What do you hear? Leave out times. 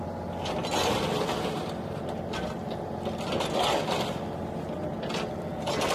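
Toy remote-control excavator's small electric motors and plastic gearboxes whirring and rattling.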